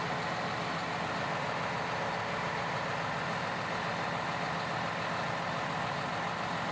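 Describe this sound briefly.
John Deere 6150R tractor's diesel engine running steadily while still cold.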